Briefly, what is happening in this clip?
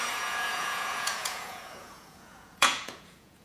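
Electric heat gun switched on with a click.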